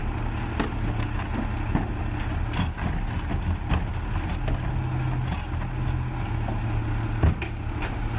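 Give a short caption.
Crane Carrier garbage truck's diesel engine idling steadily, with a few short knocks and clunks as carts are tipped into the Leach rear-load hopper.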